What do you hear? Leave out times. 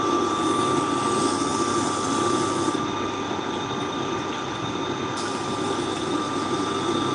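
Tormek sharpening machine running steadily, its motor and wheel giving a constant hum with a thin high whine, while a knife held in the jig is ground along the wheel. A high grinding hiss from the blade on the wheel drops out briefly a few times as the blade is moved.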